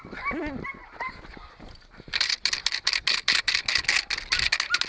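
Belgian Malinois whining and giving short high yips while held on a leash, excited to join the chase. About two seconds in, a fast run of rasping strokes, several a second, takes over.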